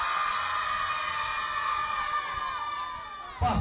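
A crowd shouting and cheering together in one long sustained cry of many overlapping voices, tapering off near the end.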